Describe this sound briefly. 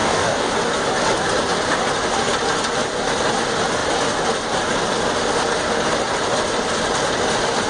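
New Holland 489 haybine mowing thick orchard grass at speed behind a tractor: cutter, reel and conditioner rolls running together with the tractor engine in a steady, even mechanical noise. A properly set-up haybine running as it should under a heavy crop.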